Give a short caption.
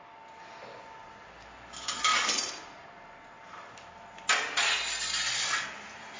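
Roll forming machine for sheet steel running, with a steady electric-motor and gear whine. Three loud spells of metal scraping and clattering cut across it as the steel strip passes through and over the metal table.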